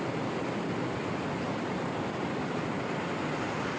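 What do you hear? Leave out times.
Heavy rain pouring down, a constant even hiss mixed with the rush of a flooded river.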